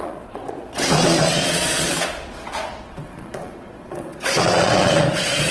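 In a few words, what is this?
cordless drill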